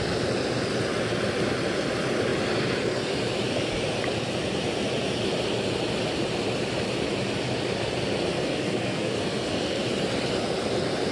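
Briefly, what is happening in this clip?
Steady rushing of a small creek waterfall, water pouring over a jam of logs and branches into a pool.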